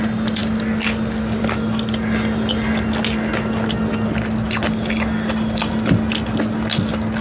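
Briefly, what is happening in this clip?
Close-up eating sounds: crisp bites and chewing of a deep-fried samosa, with many short crackles scattered throughout. A steady low hum runs underneath.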